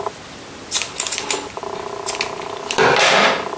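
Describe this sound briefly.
A rubber balloon being handled and trimmed with scissors.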